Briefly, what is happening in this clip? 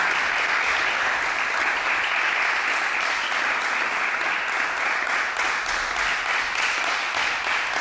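The last chord fades in the hall's reverberation.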